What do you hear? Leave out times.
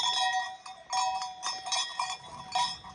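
Metal animal bells clanking irregularly, ringing at the same few fixed pitches over and over.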